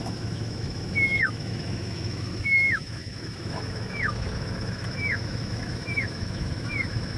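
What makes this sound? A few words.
bird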